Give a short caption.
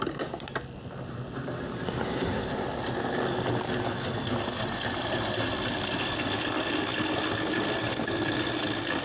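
Brass HO-scale model of a JNR C62 4-6-4 steam locomotive running on track: its electric motor and gear drive whir steadily, with a rapid fine clicking from the mechanism and wheels on the rails.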